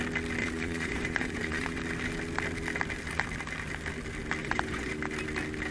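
Honda CBX 750's air-cooled inline-four engine running steadily at low road speed, easing off about three seconds in and picking back up a second later. A constant hiss of rain and wind runs under it, with scattered sharp ticks.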